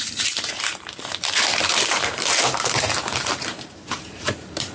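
Foil wrapper of a Pokémon TCG booster pack crinkling as it is handled, in two spells in the first three and a half seconds, then quieter with a few light ticks.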